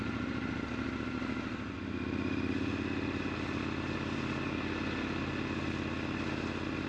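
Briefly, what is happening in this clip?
Triumph Scrambler 1200 XC's 1200 cc parallel-twin engine running steadily while riding through town.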